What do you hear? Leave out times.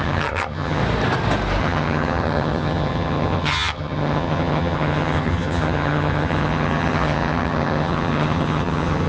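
Lorry and car engines running as heavy traffic passes, with tyre noise on the road.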